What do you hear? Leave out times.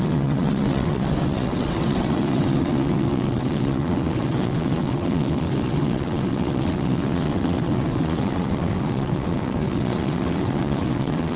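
Scania OmniCity city bus heard from inside the passenger cabin: a steady engine hum.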